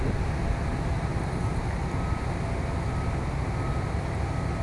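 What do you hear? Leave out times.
Steady low rumble of heavy diesel demolition excavators running, with a faint high tone coming and going.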